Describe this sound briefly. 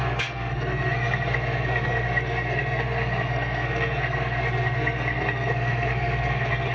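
Model diesel locomotive's onboard sound system playing a steady diesel engine rumble.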